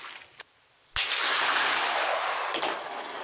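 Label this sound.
revolver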